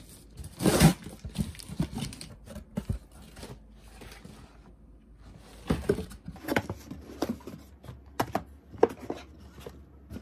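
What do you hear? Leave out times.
Clear packing tape ripped off a cardboard shipping box in several long tears.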